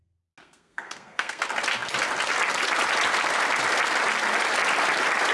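Concert audience applauding: after the band's last low note dies away and a brief silence, the clapping breaks out about half a second in, swells quickly and holds steady.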